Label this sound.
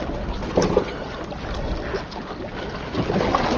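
waves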